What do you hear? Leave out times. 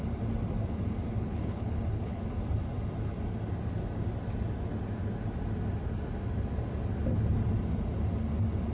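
Steady low rumble of a car's engine and tyres on the road, heard from inside the cabin while driving.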